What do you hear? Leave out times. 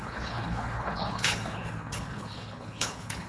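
A window being slid open by hand.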